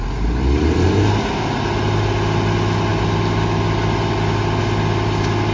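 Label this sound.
garbage truck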